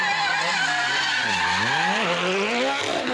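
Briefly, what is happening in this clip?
A 500 hp Nissan 180SX (RPS13) drift car sliding sideways with its tyres squealing.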